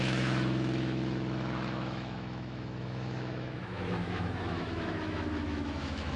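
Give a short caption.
Curtiss P-40E Kittyhawk's Allison V-12 piston engine running at full power, a loud steady drone as it takes off and climbs away.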